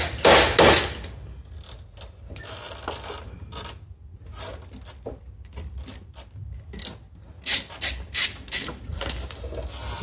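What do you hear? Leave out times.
Hand tools on a scooter engine's cylinder head: scattered metal clicks and knocks.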